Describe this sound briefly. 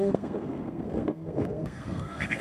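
Rally car engines revving hard at full throttle on a gravel stage, several cars in turn, each pitch climbing and dropping sharply at the gear changes.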